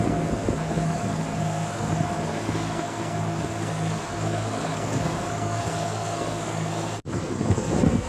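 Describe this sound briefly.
Wind buffeting the microphone and water rushing past the hull of a catamaran under way in choppy seas, over a steady low hum and a constant thin whine.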